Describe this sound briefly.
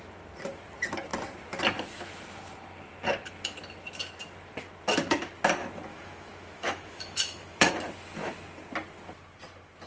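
Irregular clicks and small metallic clinks of corrugated stainless steel flex-line fittings being handled and screwed onto a plastic bypass valve's threaded adapters.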